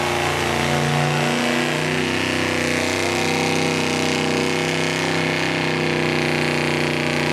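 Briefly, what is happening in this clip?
A muscle car doing a burnout: its engine is held at high, steady revs while the rear tyres spin in a cloud of smoke.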